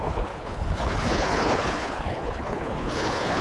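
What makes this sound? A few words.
waves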